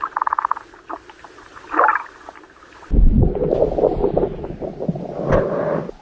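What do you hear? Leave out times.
Muffled underwater noise picked up by a GoPro lying on the seabed: scattered clicks and crackles.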